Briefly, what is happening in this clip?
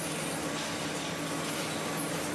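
Long-reach demolition excavator running steadily, its diesel engine and hydraulics working the jaw attachment in the building's wreckage. A constant engine hum with an even noise over it, its pitch shifting slightly now and then.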